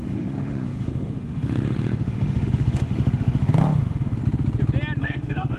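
Sport quad (ATV) engine running at low revs with an even, pulsing chug, briefly louder about three and a half seconds in. Shouting voices near the end.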